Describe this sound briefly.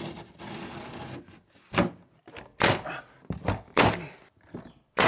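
Nail guns driving nails into wooden fascia and trim.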